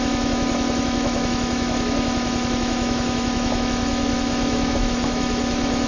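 Steady electrical hum with several held tones over a constant hiss.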